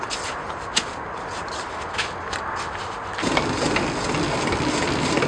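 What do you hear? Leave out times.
Leaf-spring steel axe head being ground on a turning grinding wheel: a steady gritty hiss with crackling ticks.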